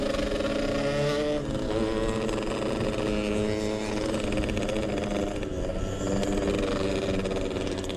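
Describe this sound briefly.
Yamaha RX-King two-stroke single-cylinder motorcycle engine under way, its note rising and falling repeatedly as the rider accelerates and shifts.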